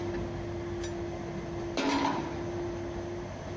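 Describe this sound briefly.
Garage background: a steady machine hum holding one tone over a broad hiss.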